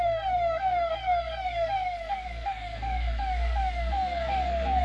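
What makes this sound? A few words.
ambulance siren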